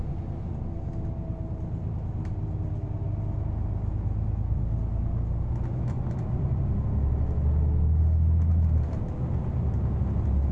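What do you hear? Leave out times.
Scania N94UB OmniCity bus's diesel engine droning deeply while it drives, heard inside the passenger cabin.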